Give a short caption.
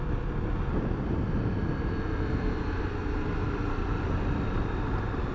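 Honda XRE300's single-cylinder engine running as the motorcycle rides along and slows down, mixed with wind rushing over the microphone and road noise.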